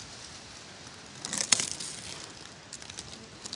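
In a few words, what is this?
leaf rustling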